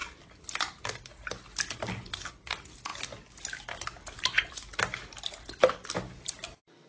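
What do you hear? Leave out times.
Hands squeezing and kneading a large mass of glossy slime.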